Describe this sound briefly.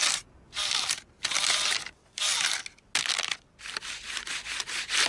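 Bill acceptor on a coin-operated kiddie ride whirring in short rasping bursts, over and over, as it draws a dollar bill in and pushes it back out: the crumpled bill is being rejected.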